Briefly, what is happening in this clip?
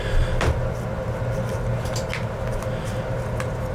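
Trading cards handled and sorted through by hand: a few scattered light clicks and flicks of card edges over a steady low hum.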